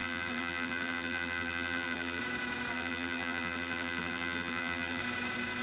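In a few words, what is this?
food processor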